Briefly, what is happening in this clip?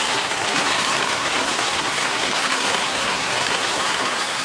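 Heavy rain coming down, a dense steady patter and hiss.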